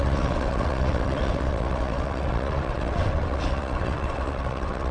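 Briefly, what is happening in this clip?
British Rail Class 08 diesel-electric shunter's engine running as it hauls a short passenger train, with wheels clattering on the track.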